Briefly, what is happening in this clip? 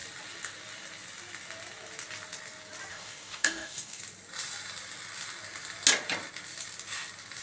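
A thin batter crepe sizzling steadily in ghee in a nonstick kadai while a metal spatula rolls it up. A few sharp clicks and scrapes of the spatula on the pan break through.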